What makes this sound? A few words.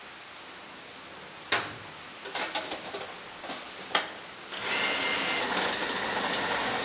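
food processor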